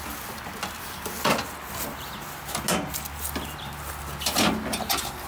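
The hood of a 1989 Dynamark 11/36 lawn tractor being lowered and shut: three sharp knocks about a second and a half apart, the first the loudest, followed by a few smaller clicks near the end.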